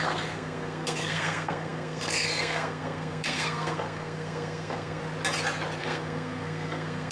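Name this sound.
ladle stirring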